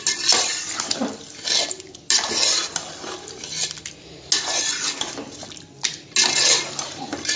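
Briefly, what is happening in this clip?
Metal spoon scraping and clinking against a metal cooking pot, stirring yogurt into hot oil and masala, over a sizzle of frying.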